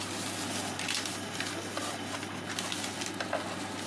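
Steady background stall noise with a few short sharp rustles and clicks as a cream puff is handled and wrapped in a paper sleeve.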